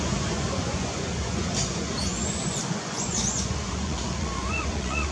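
Steady outdoor noise, like wind or distant traffic, with a few short high-pitched chirps in the middle and some fainter, lower squeaky calls a little later.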